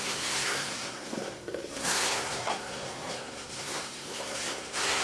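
Hands rummaging through packing peanuts in a cardboard shipping box: a rustling, crinkling noise that swells and fades several times.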